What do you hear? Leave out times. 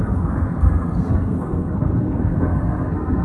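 Steady low rumble of a vehicle driving, heard from inside the cabin: engine and road noise.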